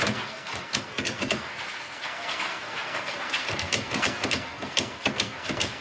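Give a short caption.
Pliers working at the lid hinge of a plastic washing machine: a dense run of sharp clicks and light knocks of tool on plastic.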